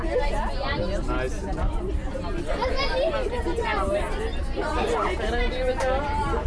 Is this a livestock trailer ? No no no ! This is a normal train on saturday, where scouts are playing loudly !